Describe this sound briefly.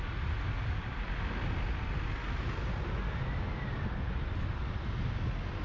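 Steady road noise from a car driving through town streets, tyre and wind noise on the microphone, with a plain hum that comes and goes several times.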